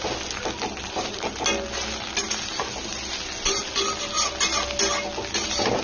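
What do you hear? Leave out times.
Broken pieces of egg omelette sizzling in oil in a kadai while a metal spatula stirs and scrapes them, with sharp clinks of the spatula against the pan.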